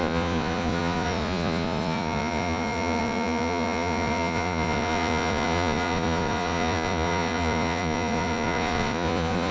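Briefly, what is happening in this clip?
Model plane's motor and propeller whining steadily in flight, with wind rushing over the onboard camera's microphone.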